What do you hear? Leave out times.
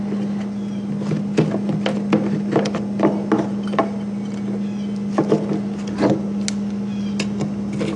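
Scattered clicks and light knocks of hands and needle-nose pliers working a latch cable loose on a plastic outboard cowling, over a steady low hum.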